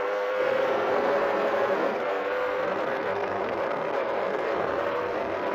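Four-cylinder Mini-Stock race car engine running hard at steady high revs under racing load, heard from inside the cockpit with wind and road noise. It gets a little louder for a second or so near the start.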